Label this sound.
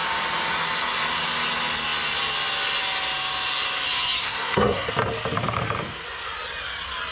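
circular saw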